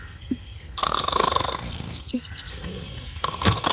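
A rasping noise about a second in, overlapped by a quick run of about eight high chirping bird calls, with a couple of soft thuds.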